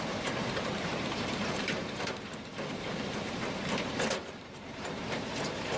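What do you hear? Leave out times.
An old four-track Tucker Sno-Cat running and driving on pavement: steady engine and machinery noise with scattered clicks.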